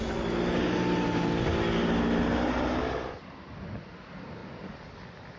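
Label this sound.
paramotor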